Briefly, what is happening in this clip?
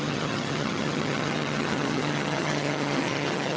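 Steady road traffic noise from passing vehicles, swelling and easing.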